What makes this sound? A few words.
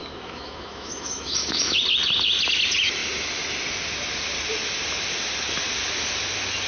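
fabric rustle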